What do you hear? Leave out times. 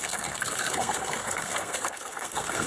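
Water rushing and gurgling along the hull of a small sailing dinghy under way, swelling and easing in irregular surges.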